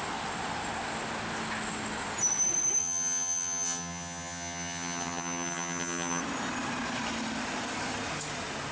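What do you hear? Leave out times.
Articulated city bus passing close at low speed.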